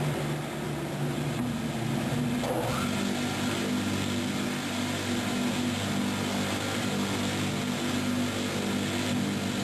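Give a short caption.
Mainca CM-41 bowl cutter running, its knives chopping meat in the turning bowl: a steady machine hum.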